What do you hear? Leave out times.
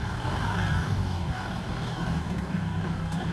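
Kubota M6040SU tractor's diesel engine running steadily as the tractor works a ploughed field.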